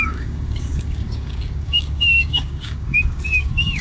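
A person whistling. A high held note ends with a downward slide just after the start, then come about six short whistled notes in two groups, the last one sliding down in pitch.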